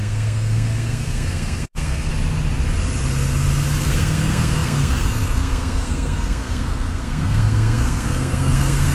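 Duramax 6.6-litre turbodiesel V8 with a 4-inch exhaust, heard from inside the pickup's cab while driving: a deep, steady exhaust drone whose pitch rises and falls with the throttle, dropping about seven seconds in, as at a gear change, then climbing again. The sound cuts out for an instant about one and a half seconds in.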